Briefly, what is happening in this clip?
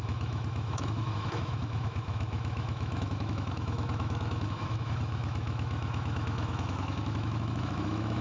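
Harley-Davidson V-twin motorcycle engine running on the road.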